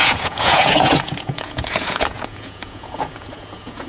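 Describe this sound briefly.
Crinkling and tearing of trading-card packaging being opened by hand.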